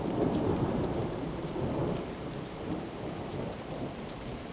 Soundscapes > Nature
Rain and thunder recorded with a Zoom H2n, at 7:30 AM.